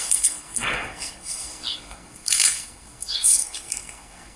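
Hands handling a clay donut on a bamboo cutting board: scattered light clicks and taps, with one sharp knock about two and a half seconds in.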